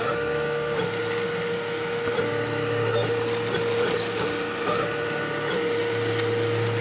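Ultimaker 3D printer printing: the stepper motors whir in steady tones that switch and shift as the print head changes moves, over a constant hum, with faint ticks.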